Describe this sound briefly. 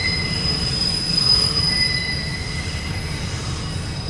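CSX intermodal freight train rolling past with a steady low rumble, its wheels squealing in thin high tones that come and go.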